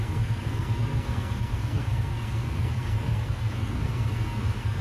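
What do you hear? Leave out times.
A steady low rumble with an even hiss over it and a faint high hum, not changing at all.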